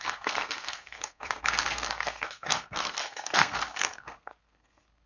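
Plastic packaging, a clear bag and bubble wrap, crinkling and rustling as it is handled and pulled open. The crinkling stops a little before the end.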